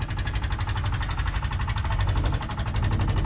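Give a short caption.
Small wooden outrigger boat's engine running steadily under way, a fast even pulsing beat, with water rushing along the hull.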